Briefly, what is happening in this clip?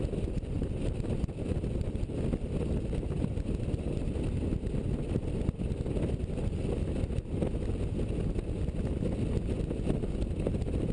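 Honda Gold Wing motorcycle riding at road speed, heard from a bike-mounted camera: a steady, low rush of wind over the microphone with engine and road noise blended in.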